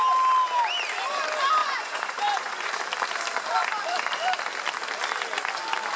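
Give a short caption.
Concert audience applauding.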